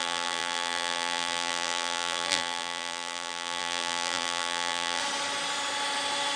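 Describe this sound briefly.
Electric hand mixer running steadily at medium speed, its twin wire beaters whisking a cream mixture in a bowl: a steady motor whine.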